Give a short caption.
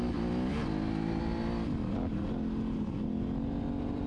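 KTM 790 Adventure R's parallel-twin engine through an Arrow titanium slip-on exhaust, pulling and easing off over and over, its pitch rising and falling.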